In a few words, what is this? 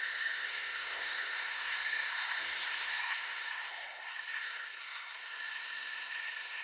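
circular saw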